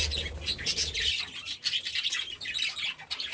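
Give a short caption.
A flock of budgerigars chirping and chattering without a break.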